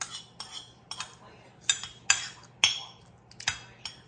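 Metal spoon clinking and scraping against a dish while eating: about nine light, sharp clinks at uneven intervals.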